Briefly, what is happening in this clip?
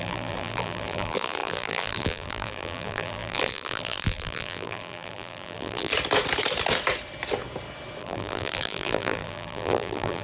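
Silk PLA 3D print popping off a flexed flexible build plate.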